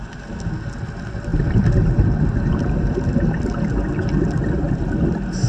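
Scuba diver breathing through a regulator underwater: a bubbling rumble of exhaled air from about one and a half seconds in, then a short hiss of the next breath drawn in near the end.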